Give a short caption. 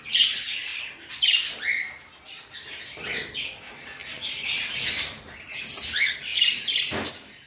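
A flock of caged budgerigars chattering, with many short, high chirps and warbles overlapping without a break.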